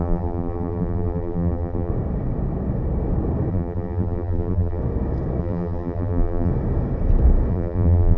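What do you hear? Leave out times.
Road and engine noise of a car driving on a highway, heard inside the cabin through a dashcam microphone.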